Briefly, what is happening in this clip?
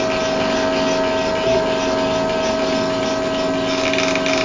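3D printer running a print.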